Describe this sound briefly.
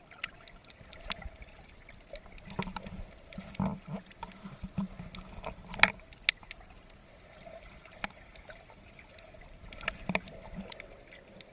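Muffled water sloshing and gurgling heard with the microphone underwater, broken by irregular clicks and knocks.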